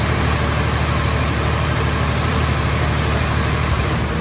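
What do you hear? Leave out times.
Hydraulic power unit of a mobile scrap car baler running steadily under load as its cylinders raise the press lid.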